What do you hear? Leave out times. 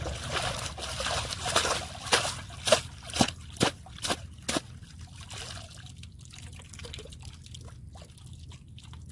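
Muddy paddy-field water splashing and sloshing as someone wades through it and pushes a woven bamboo fish trap through the shallows.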